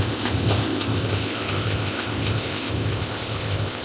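A faint low hum that pulses about twice a second, over a light steady hiss.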